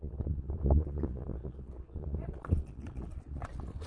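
Hoofbeats of a horse ridden over grass toward a jump: a run of dull, uneven thuds.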